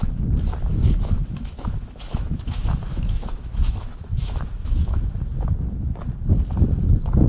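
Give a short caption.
A hiker's footsteps on a dry dirt and leaf-littered mountain trail, a steady walking rhythm of crunching steps.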